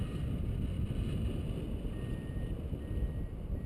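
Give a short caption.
Wind buffeting the microphone of a harness-mounted camera during a paraglider flight.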